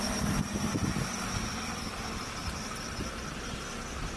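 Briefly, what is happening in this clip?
A large road or rail vehicle's engine running steadily.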